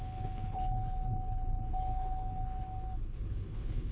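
Inside a car in an automatic car wash bay: a steady low rumble of the idling car and wash machinery, with a steady high tone that blips about every second and a quarter and stops about three seconds in.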